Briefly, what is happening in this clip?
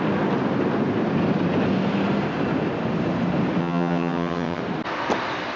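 Steady rumble of road traffic and a bus engine.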